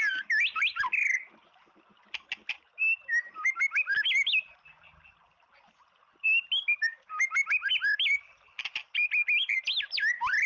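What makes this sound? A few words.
songbird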